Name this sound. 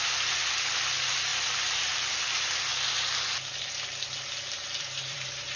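frying food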